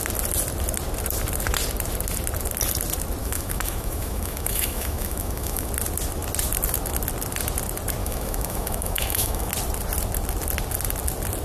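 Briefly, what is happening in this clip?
Wood bonfire crackling, with sharp irregular pops over a faint low steady rumble.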